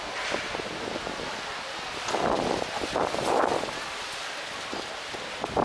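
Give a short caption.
Outdoor street ambience.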